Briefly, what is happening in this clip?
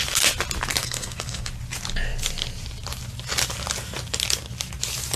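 Paper prints and clear plastic sleeves rustling and crinkling as they are handled and shuffled.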